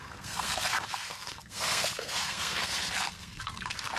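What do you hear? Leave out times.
Shallow muddy water splashed and sloshed by hand over plastic toy trucks to wash off sand.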